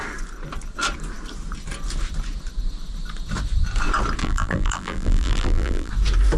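Irregular clicks, knocks and scrapes of wooden parts being handled inside a wooden box hunting stand as its window flap is opened, with a low rumble of handling on the microphone.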